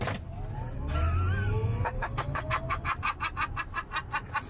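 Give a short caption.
Tesla Model X P100D accelerating hard, heard inside the cabin.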